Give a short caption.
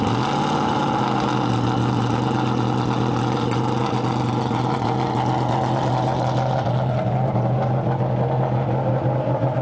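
The Ginetta LMP3's Nissan quad-cam V8 running with the car standing still.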